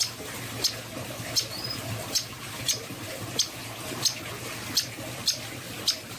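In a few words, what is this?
grassbird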